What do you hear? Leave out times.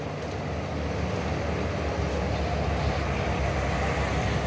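Heavy diesel trucks labouring slowly up a steep hairpin under load.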